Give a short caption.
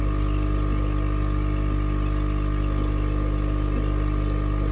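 Aquarium pump motor humming steadily: a low hum with a few fixed higher tones above it.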